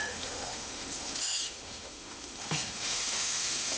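Taro and coconut pastes sizzling in hot mustard oil in a nonstick kadai, with a brief louder hiss about one and a half seconds in. About three seconds in, a wooden spatula knocks and starts stirring and mashing the paste, and the sizzle grows louder and steady.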